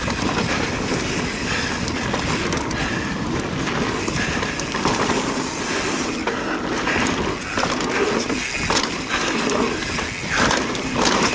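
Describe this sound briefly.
Mountain bike rolling fast down a dirt and rocky trail: a steady rush of tyres on dirt and loose stones, with frequent clicks and knocks as the bike rattles over bumps and rocks.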